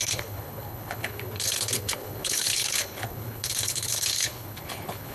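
Socket ratchet wrench clicking in four short runs of rapid pawl clicks as the handle is swung back between strokes, loosening a 26 mm top nut on a suspension fork stanchion.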